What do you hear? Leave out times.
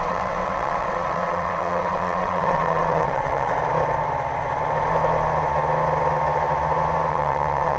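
Quadcopter drone's motors and propellers whining steadily, heard from its onboard camera.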